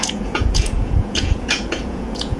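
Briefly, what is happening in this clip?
Close-up eating sounds: wet mouth and lip smacks while eating yogurt, with a plastic spoon scooping and clicking against the plastic yogurt cup. The clicks are short and irregular, about a dozen of them.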